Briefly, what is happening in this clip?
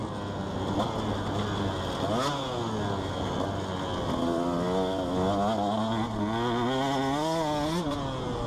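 Husqvarna TC 125 single-cylinder two-stroke motocross engine under way, its pitch rising and falling again and again as the throttle opens and closes and the rider shifts gears.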